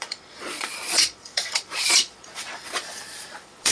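A metal scribe scratching short layout lines on sheet metal along a straightedge, with sharp clicks as the rule and scribe touch and are set on the sheet, loudest about a second in and near the end.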